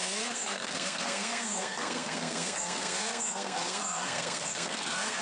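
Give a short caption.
A car spinning donuts: the engine's revs rise and fall over and over while the rear tyres squeal in a continuous skid.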